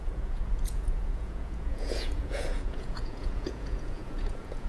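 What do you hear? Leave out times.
Close-miked slurping and chewing of spicy instant ramyun noodles.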